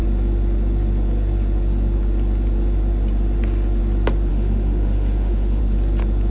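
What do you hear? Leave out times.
Steady low hum, unchanging throughout, with a few faint clicks from handling.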